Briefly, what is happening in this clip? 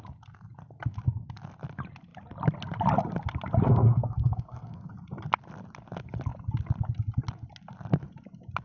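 Water gurgling and sloshing, heard muffled from underwater, with scattered faint clicks.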